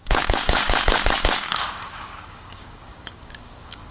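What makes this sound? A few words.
pistol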